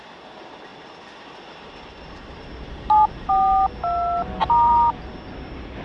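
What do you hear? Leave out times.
Norfolk Southern GE C40-9W diesel locomotive rolling slowly over the rails.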